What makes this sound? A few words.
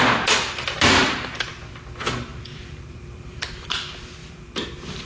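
cordless drill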